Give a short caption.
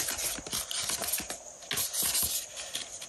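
Trading cards being handled and slid into plastic card sleeves: faint, irregular sliding and rustling with small taps and clicks, and a few louder swishes.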